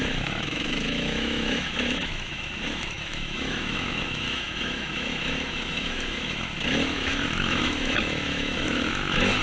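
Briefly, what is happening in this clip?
KTM enduro dirt bike's engine running on and off the throttle, its pitch rising and falling as the bike rides a muddy woodland trail.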